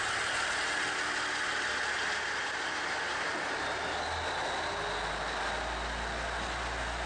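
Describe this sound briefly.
KiHa 110 series diesel railcar standing at the platform with its diesel engine idling in a steady low drone.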